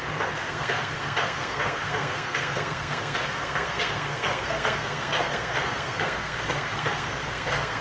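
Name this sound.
CV joint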